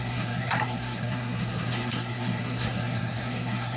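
Bone broth boiling in an earthenware pot on a gas burner, under a steady low hum, with a few light clicks as wooden chopsticks stir noodles in the pot.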